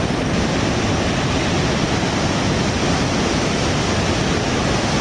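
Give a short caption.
Ocean surf breaking over rocks and a pebble shore: a steady, loud rush of noise.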